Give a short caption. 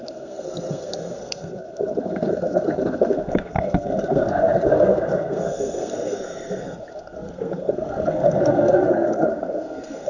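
Scuba diver breathing underwater through a regulator: a short hiss on each inhale.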